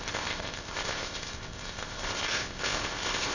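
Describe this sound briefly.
Packaging crinkling and rustling in the hands as a garment is unwrapped, with a few sharper crackles.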